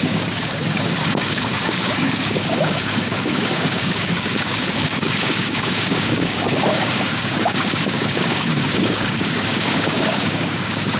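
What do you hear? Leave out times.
Water sloshing and trickling along the hulls of a Hobie 16 catamaran under sail.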